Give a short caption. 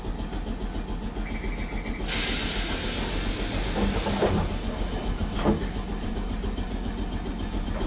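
A Mobo 621-type tram heard from inside its cab while running.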